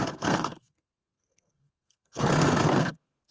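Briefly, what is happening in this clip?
Short bursts of scraping and rustling as fabric and lace trim are pushed and shifted across a sewing machine bed. There are four main bursts.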